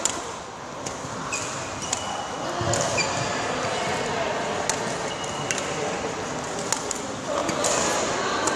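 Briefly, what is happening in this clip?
Badminton play in a large sports hall: irregular sharp racket strikes on a shuttlecock and short squeaks of court shoes on the floor.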